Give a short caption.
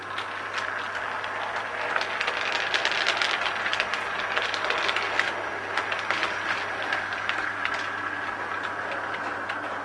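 OO gauge model train running past on the layout's track.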